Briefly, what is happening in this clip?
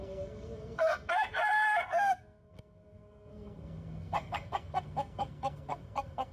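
Roosters crowing.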